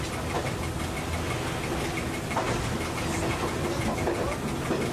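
Diesel engine of a MAN railcar running steadily, heard from inside the driver's cab, with wheel-on-rail noise and scattered clicks as it travels along metre-gauge track.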